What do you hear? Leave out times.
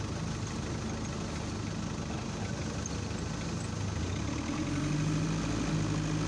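Off-road vehicle's engine running, heard from on board as it drives over a rough dirt track.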